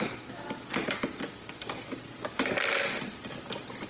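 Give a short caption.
Plastic parts of a Play-Doh toy cash register clicking and knocking as it is handled.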